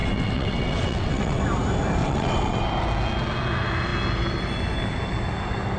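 Fighter jet engine running on afterburner: a loud, continuous roar with a high whine, one strand of which slowly falls in pitch.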